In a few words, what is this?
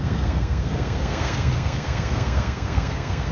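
wind and waves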